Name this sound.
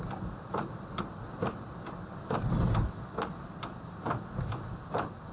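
turn signal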